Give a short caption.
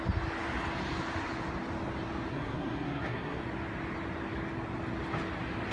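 Hydraulic excavator's diesel engine running steadily with a constant whine.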